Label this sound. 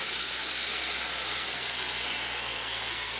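cutting torch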